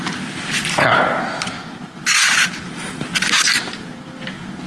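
Handling noise at a motorcycle's handlebar clutch lever assembly: a sharp click about a second in, then short scrapes and rustles as the lever, perch and cable are handled, over a steady low hum.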